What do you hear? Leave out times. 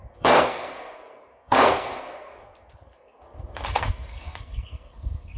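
Sig Sauer P226 pistol firing single shots in a drill.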